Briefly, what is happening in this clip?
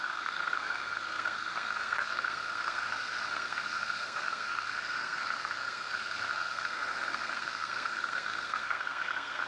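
Zenair 701 light aircraft's engine and propeller running at low taxi power, the engine speed shifting slightly now and then, with occasional sharp clicks and rattles as the plane rolls over the rough dirt strip.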